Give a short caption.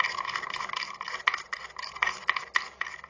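Steel spoon stirring and scraping quickly around a steel bowl of glitter slime mixture, in two long spells, each begun by a sharp clink of spoon on bowl.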